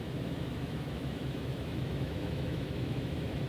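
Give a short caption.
Car wash air-dryer blowers running, a steady loud roar heard from inside a pickup's cab, growing gradually louder.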